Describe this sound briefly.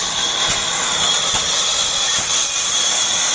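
Old Ruston Hornsby single-cylinder diesel engine running steadily, driving a flat-belt band saw that is ripping a log into planks. The blade cutting the wood adds a steady hiss and a thin high whine over the engine, with a few knocks.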